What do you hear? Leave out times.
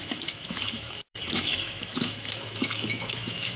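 Hands kneading and turning marinated chicken pieces in a stainless steel bowl: irregular wet squelches and small clicks against the metal. A steady high-pitched drone runs underneath.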